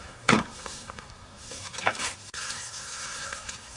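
Wet slaps of a split pig's head being laid down and handled on a slatted wooden table: a sharp one about half a second in and another about two seconds in.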